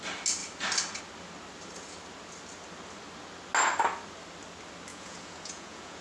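Kitchen utensils and glass dishes clinking: two light clinks about half a second in, then one sharp, loud clink with a short ring about three and a half seconds in.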